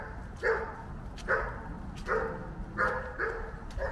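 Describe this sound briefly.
A dog barking repeatedly, a dozen or more barks.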